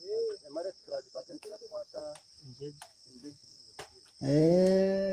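Insects trilling in a steady, high, continuous drone, with faint talk under it. Near the end a person's voice holds one long drawn-out sound for about a second.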